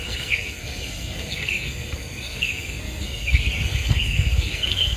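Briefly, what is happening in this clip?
Small birds chirping in short, repeated calls, over a steady high-pitched tone and a low rumble.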